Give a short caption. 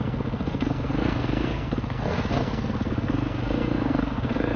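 Dirt bike engine running close to the microphone as it rides along a rough dirt trail, its revs rising and falling, with occasional short knocks.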